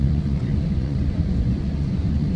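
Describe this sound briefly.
Steady low rumble of an airliner's engines and rushing air heard inside the passenger cabin on approach to landing.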